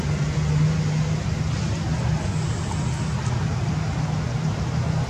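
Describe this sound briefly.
A steady low mechanical hum, like a motor running nearby, continuing without a break.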